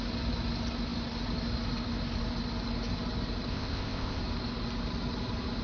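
Steady outdoor city background: a low rumble of distant traffic, with a steady hum that stops shortly before the end.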